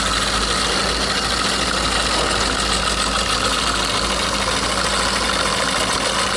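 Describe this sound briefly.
Model twin-cylinder steam engine running steadily.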